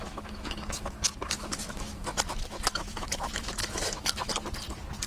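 Close-miked wet chewing and lip-smacking as braised pig's trotter is eaten, with the crinkle of plastic gloves pulling meat off the bone; many quick clicks and crackles follow one another, over a faint steady hum.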